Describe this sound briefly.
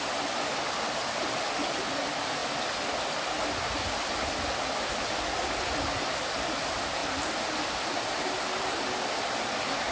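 Water fountain splashing: a steady, even rush of falling water with no breaks or changes.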